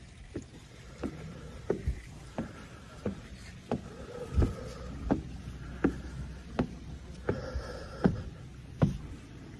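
Footsteps climbing wooden stairs and a plank walkway, an even knock about three times every two seconds, with the climber's heavy breathing between steps.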